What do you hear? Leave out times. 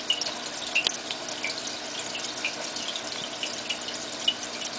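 Aquarium water trickling and bubbling from a Whisper filter, with scattered small drips and pops over a steady low hum.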